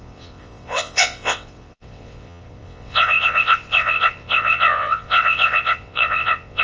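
A monk parakeet gives a few quick rising chirps. Then a cockatiel makes a steady run of short, warbling pitched calls, about two a second.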